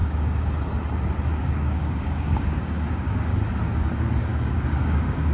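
Steady low rumble with an even hiss above it, outdoor background noise with no separate events standing out.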